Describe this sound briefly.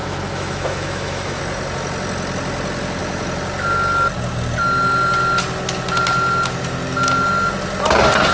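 Cat 259B3 compact track loader's diesel engine running, its backup alarm beeping in short repeated tones, while the bucket breaks into a wooden garage with several sharp cracks and crashes of splintering lumber.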